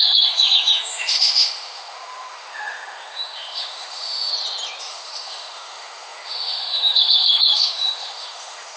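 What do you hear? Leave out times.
A songbird singing.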